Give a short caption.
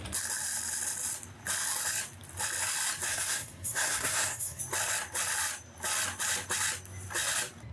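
Table-mounted industrial sewing machine stitching a curved seam, running in short spurts with brief stops as the fabric is turned around the curve.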